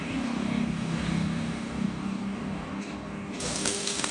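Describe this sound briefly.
Stick (arc) welding.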